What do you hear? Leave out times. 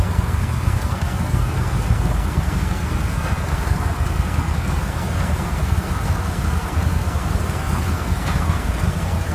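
Street traffic at an intersection over a steady low engine idle.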